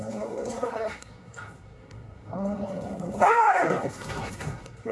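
A dog whining in two drawn-out calls. The second, longer call climbs into a sharp high yelp and falls away.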